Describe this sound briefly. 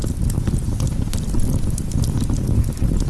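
Wood fire burning in a fireplace, crackling with irregular sharp pops over a low steady rumble.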